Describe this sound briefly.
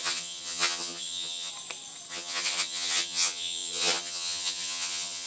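Small plastic packet crinkling and crackling in the hand as it is shaken out and emptied into a bowl of dry grains, with irregular sharp crackles throughout.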